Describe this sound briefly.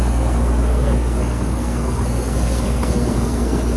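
Fountain jets splashing into a stone basin as a steady rush of falling water, over a constant low engine hum of street traffic.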